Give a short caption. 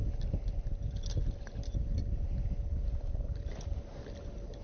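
A small boat's motor running steadily: a low rumble under a constant even whine, with a few light clicks and knocks scattered through.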